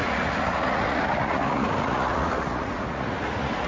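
A car passing on the street: tyre and engine noise that swells after about a second and then fades.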